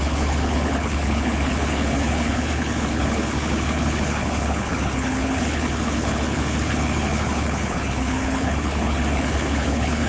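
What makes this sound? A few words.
diesel engine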